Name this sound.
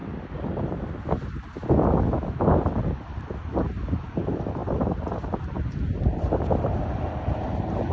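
wind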